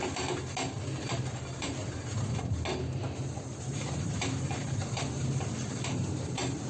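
Light clicking taps of an eggplant end, dipped in mustard oil, dabbed and rubbed over a frying pan to grease it. About nine short sharp clicks come at irregular intervals, roughly every half second to a second, over a faint low hum.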